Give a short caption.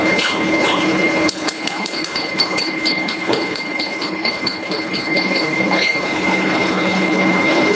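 Metal tools tapping and clinking on a steel moulding flask as sand moulds are worked for casting.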